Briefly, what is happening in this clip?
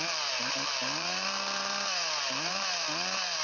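Stihl 034 AV two-stroke chainsaw idling.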